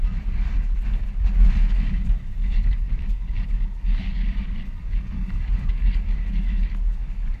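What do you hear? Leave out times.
Motocross bike engine running and revving over a rough dirt trail, heard from a helmet-mounted camera, with a constant deep rumble under it.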